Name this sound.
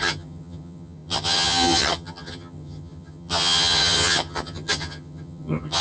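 angle grinder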